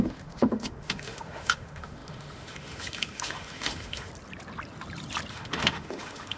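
Sea water sloshing and lapping against the hull of a small outrigger boat, with steady wind noise and scattered short clicks and knocks.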